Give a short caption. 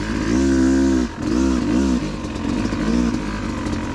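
Yamaha YZ250 two-stroke dirt bike engine under way, revving up and dropping back again and again as the throttle is worked on and off.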